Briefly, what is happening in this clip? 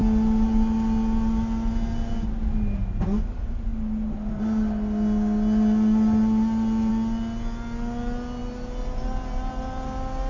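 Race car engine heard from inside the cockpit, pulling hard with its pitch climbing slowly.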